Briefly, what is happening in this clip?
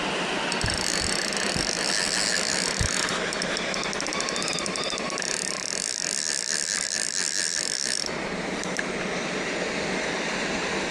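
Spinning reel's drag ratcheting as a hooked carp pulls line.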